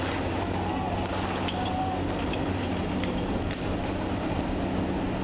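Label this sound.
explosion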